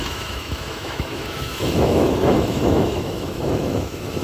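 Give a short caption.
Wind buffeting the microphone on a moving motorbike, over the low running of its engine.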